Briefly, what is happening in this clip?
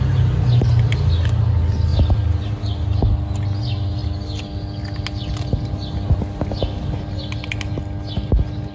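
A vehicle passing along the street.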